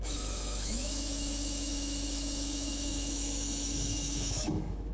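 Electric drill with a bit attachment driving a screw: the motor spins up with a rising whine, runs steadily for about four seconds, then stops abruptly.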